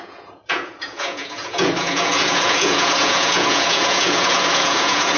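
Black hand-turned sewing machine stitching: a short rattle about a second in, then a steady, fast mechanical clatter of the needle and feed mechanism from about two seconds in that stops just before the end.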